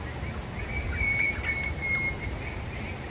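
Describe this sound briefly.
Birds calling: faint scattered chirps throughout.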